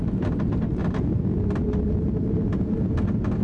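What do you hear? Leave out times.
Airbus A330-300 touching down and rolling out, heard inside the cabin.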